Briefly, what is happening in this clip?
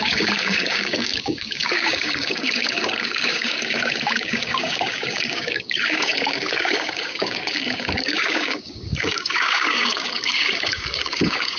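Small waves lapping and trickling against the hull of a sea kayak, in uneven washes that swell and fade.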